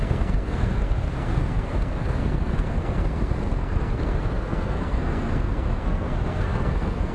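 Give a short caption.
Motorcycle running at road speed, its engine drone mixed with steady wind rush on the microphone.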